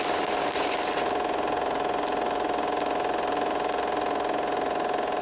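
A small machine running steadily, a fast fine clatter over a steady mid-pitched tone.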